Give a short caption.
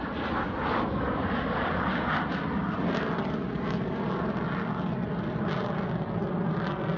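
Avro Vulcan XH558 jet bomber flying past.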